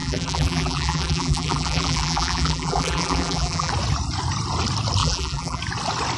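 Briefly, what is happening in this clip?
Steady wash of small waves lapping and trickling on open reservoir water.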